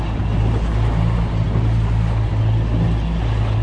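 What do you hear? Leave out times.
Boat's outboard motor running steadily under way, with water rushing past the hull.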